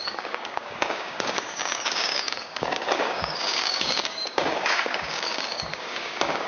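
Fireworks going off: a run of sharp pops and crackles, with about four high whistles that glide down in pitch.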